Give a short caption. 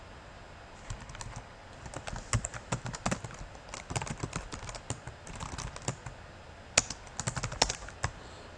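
Typing on a computer keyboard.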